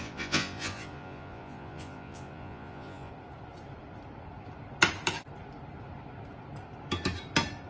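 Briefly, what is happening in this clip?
Metal kitchen utensils clinking against a pan or serving dish in short groups.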